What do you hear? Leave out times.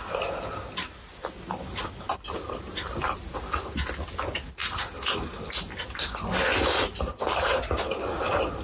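Close-miked hand-eating sounds.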